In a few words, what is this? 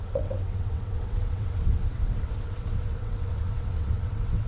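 machine hum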